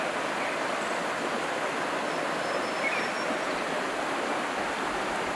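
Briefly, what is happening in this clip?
Running water in a creek in the valley below, heard from a distance as a steady, even rush.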